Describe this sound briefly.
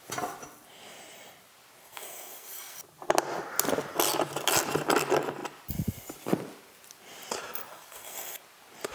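Metal raft-frame bars being handled.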